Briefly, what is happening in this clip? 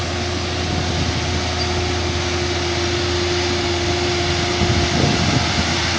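Steady vehicle engine and road noise with a constant whine.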